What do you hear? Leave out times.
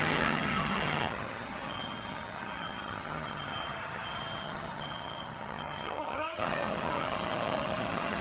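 Heavy water cannon truck's engine running as it drives along a street.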